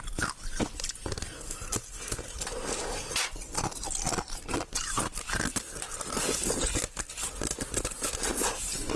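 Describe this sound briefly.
Thin sheet ice being bitten and chewed close to the microphone: a dense, continuous run of crisp cracks and crunches.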